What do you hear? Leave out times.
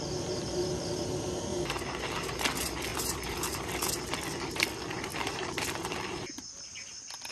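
Crickets chirping steadily.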